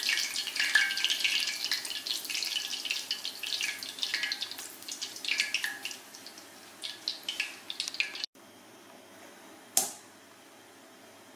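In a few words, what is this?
frying oil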